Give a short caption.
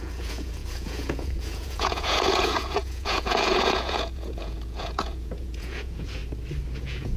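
A dog chewing and mouthing a toy close to the microphone: scattered small clicks.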